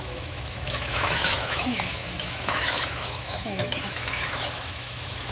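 Okra sizzling as it stir-fries in a pan of spiced onion masala, while a spatula stirs and scrapes through it. The loudest scraping strokes come about half a second in and again about two and a half seconds in.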